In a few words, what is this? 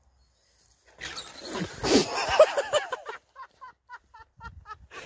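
laughter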